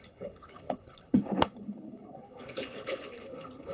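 Kitchen handling sounds: a few sharp clinks and knocks of utensils and containers, the loudest about one and a half seconds in, then a steady hiss over the last second or so.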